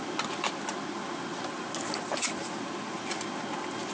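Card stock and a plastic die-cutting machine being handled: faint rustling with scattered light clicks, and one sharper click about halfway through.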